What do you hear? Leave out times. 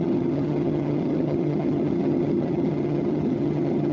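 Steady rumble of jet engines and rushing air heard inside an airliner cabin in cruise.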